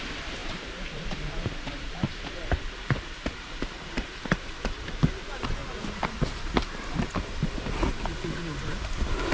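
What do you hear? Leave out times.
Outdoor ambience.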